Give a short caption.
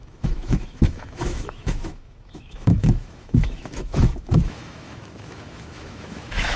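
Footsteps.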